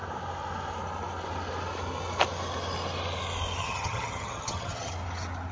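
Electric RC car running, its motor whine gliding up and down in pitch, with one sharp click about two and a half seconds in.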